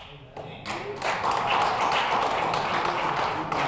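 Audience applauding: it starts just after the beginning, fills out within about a second, and begins to die away near the end.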